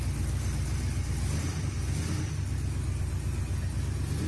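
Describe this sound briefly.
Oldsmobile 403 V8 on an engine stand, running on a Holley 600 double-pumper carburetor, firing up almost at once and settling into a steady run.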